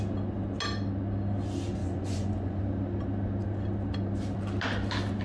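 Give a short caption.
Kitchen scissors cutting through the crisp baked crust of a flammekueche on baking paper.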